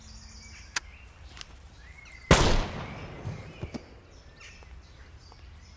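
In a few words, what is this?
gunshot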